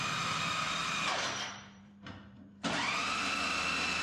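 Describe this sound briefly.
Electric lift motor of a Lectro Truck 6512E battery-powered stair climber running in repeated cycles as it climbs a flight of stairs under load.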